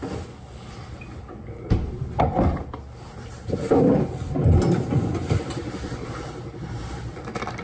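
Kitchen handling sounds: a few knocks and clunks as things are set down on the counter, among them a bag of milk in its plastic jug holder, then crinkly rustling of the plastic milk bag being handled near the end.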